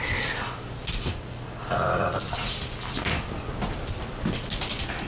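A Great Dane puppy and a Boston terrier scuffle over a toy, making scattered clicks and clinks, with a short rough noise about two seconds in and one sharp click a little past three seconds.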